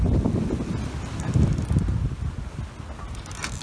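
Wind buffeting the microphone in uneven gusts on an open yacht deck at sea, with a brief rustle near the end.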